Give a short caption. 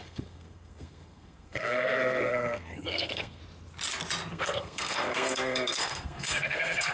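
Zwartbles sheep bleating again and again, about nine separate calls, some with a wavering pitch.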